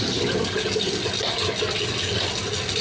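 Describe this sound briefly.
Kitchen tap running into a stainless-steel sink as gloved hands are rinsed under the stream, a steady splashing hiss with a few light knocks.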